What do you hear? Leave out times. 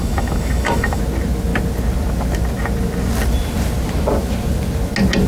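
Light clicks and taps of a plastic injector cap being handled and fitted by hand into a water softener control valve.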